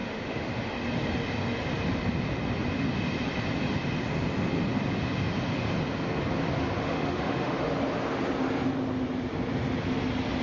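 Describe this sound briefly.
A train running along the track, a loud steady noise with low hum tones throughout.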